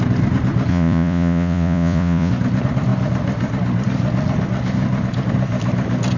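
Motorboat engine running steadily with an even, low hum.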